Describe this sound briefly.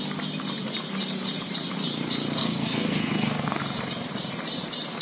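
Horses' hooves clip-clopping on an asphalt road in quick, irregular beats as several single-horse carriages trot past.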